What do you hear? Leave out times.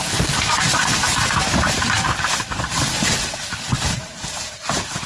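Plastic bin bags crinkling and rustling with scattered knocks as they are rummaged through and a desk globe is pulled out from among them.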